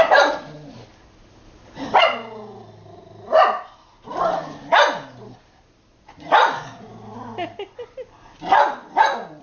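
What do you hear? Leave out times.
A Shetland sheepdog barking in repeated bursts of two or three sharp barks, with short pauses between: herding barks aimed at a logo moving across a TV screen.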